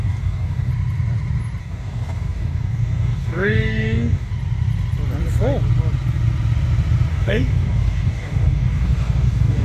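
Motorcycle engines running at low revs as several adventure bikes roll in one after another, a steady low rumble that cuts off suddenly near the end.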